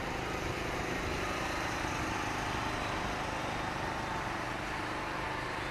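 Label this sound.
engine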